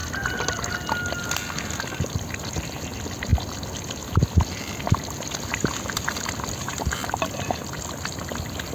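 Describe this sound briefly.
Thick tomato stew simmering in a pot over a wood fire: steady bubbling with scattered small pops and crackles from the pot and the fire beneath, a few of them louder.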